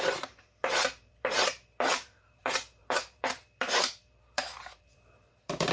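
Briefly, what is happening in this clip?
Metal spoon scraping diced onions off a plastic cutting board into a glass baking dish: about a dozen short scraping strokes with brief pauses between them.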